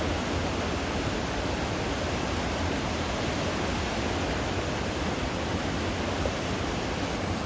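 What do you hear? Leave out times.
Steady rush of flowing water.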